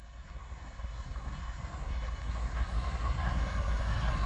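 Approaching Norfolk Southern freight train led by a GE ET44AC diesel locomotive: a low rumble of engine and wheels that grows steadily louder as it nears.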